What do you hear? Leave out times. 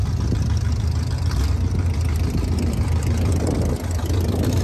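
Rat-rod pickup's engine running through open exhaust headers as it cruises alongside at highway speed, with a steady low rumble under wind and road noise.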